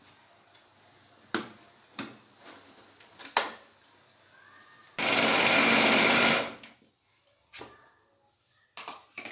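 Electric mixer grinder running in a short burst of about a second and a half, blending maida, mawa and milk into malpua batter in its steel jar. Before it come a few knocks of the steel jar and lid being fitted and set on the base.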